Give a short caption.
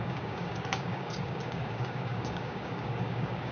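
Steady background hum and hiss with a few faint light clicks of a screwdriver turning a screw on a circuit board's heatsink.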